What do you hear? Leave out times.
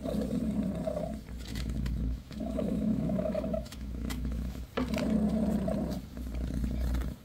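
British Shorthair mother cat purring while her newborn kittens nurse.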